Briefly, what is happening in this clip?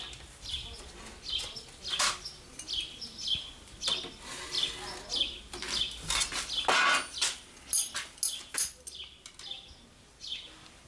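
A tinsmith hammering sheet metal on a block.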